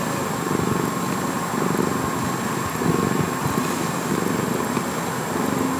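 Elderly domestic cat purring faintly close to the microphone, the purr swelling and fading with each breath about once a second.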